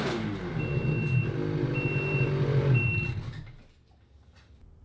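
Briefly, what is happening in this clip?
Ski-Doo 850 two-stroke snowmobile engine running.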